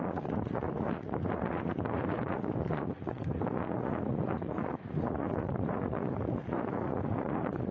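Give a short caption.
Wind noise on the microphone of a camera carried on a moving mountain bike: a loud, steady rush with a few brief dips.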